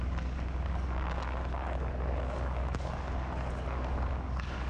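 Roller hockey play on an indoor rink: a steady low hum under an even rushing noise, with a few short, sharp clacks of sticks and puck scattered through it.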